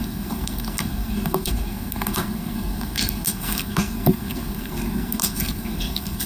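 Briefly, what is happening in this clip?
Green glitter slime being pressed and poked with fingers on a tabletop, giving irregular sharp clicks and small pops, about a dozen of them.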